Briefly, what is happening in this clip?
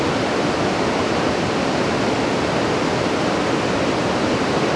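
Steady rushing of flowing river water, even and unbroken.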